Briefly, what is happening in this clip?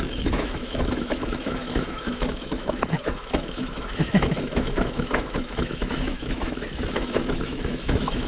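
Yeti SB140 full-suspension mountain bike descending a dirt and rock trail. Its tyres rumble steadily over the ground, and the bike rattles with many small knocks and clatters from chain and frame over the bumps.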